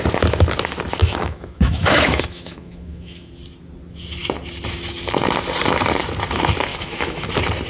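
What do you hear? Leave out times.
Hands crushing and crumbling pressed baking soda blocks into powder, a dry crunching and crackling that comes in spells with short quiet pauses between.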